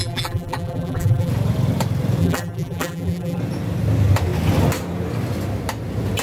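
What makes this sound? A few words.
hammer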